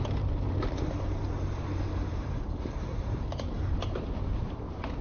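Bicycle riding over a dirt trail: steady rolling and wind noise, with sharp clicks and rattles from the bike over bumps, several of them around three to four seconds in.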